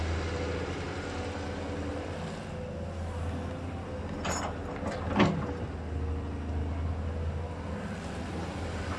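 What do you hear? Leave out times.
Kobelco hydraulic excavator's diesel engine running steadily as the machine digs and swings. Several sharp metal clanks come from the bucket and arm.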